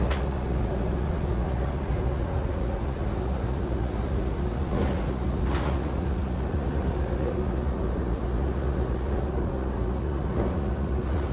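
Interior of a moving city bus: a steady low rumble of engine and road with a constant hum, and a few brief rattles or knocks from the cabin.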